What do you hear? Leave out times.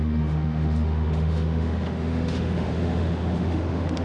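Car-park ambience.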